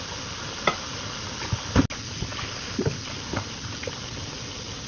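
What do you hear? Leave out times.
Kitchen tap running steadily into a sink of dishes, while pots, a frying pan and a glass lid knock and clatter as they are rinsed.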